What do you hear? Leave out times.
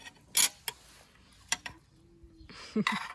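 Dishes and cutlery clinking and knocking: a handful of separate sharp strikes.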